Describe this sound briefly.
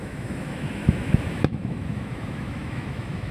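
Aerial firework shells bursting, heard as several sharp bangs.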